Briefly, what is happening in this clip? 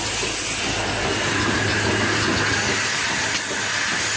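High-speed flip-top cap assembly machine running: a fast, even clatter of parts over a steady hiss.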